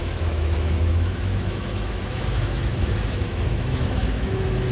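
Boat engine running with a steady low hum. Water sloshes against the hull and wind blows on the microphone.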